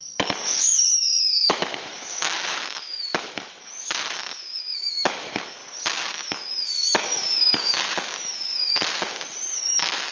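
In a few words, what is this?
firework cake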